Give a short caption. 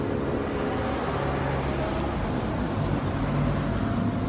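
A motor vehicle's engine running in the street, growing steadily louder as it approaches.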